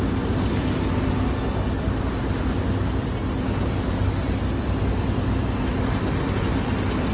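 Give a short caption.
Fishing boat's engine running steadily at cruising speed, a constant low hum, under the rushing noise of wind and the churning wake.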